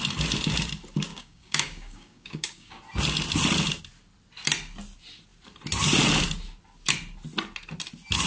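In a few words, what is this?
sewing machine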